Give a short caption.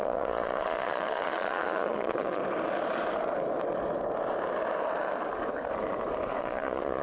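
Skateboard wheels rolling over cracked asphalt, a steady rolling noise with no break.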